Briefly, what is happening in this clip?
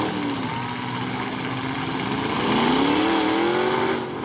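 Derby pickup truck engines revving hard, the pitch climbing and falling again and again as the locked trucks strain against each other in the dirt.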